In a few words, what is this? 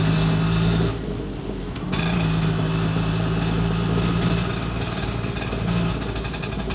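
engine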